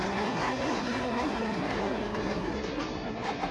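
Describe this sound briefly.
Freight train cars rolling past at close range, steel wheels on the rails making a loud, steady noise throughout.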